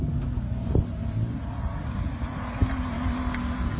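Off-road 4x4's engine running under a heavy low rumble, with a steady engine tone in the second half and two sharp knocks, about one second and about three seconds in.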